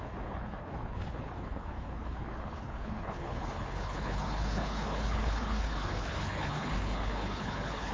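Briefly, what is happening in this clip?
City street traffic: car engines and tyres on the road as a steady hum.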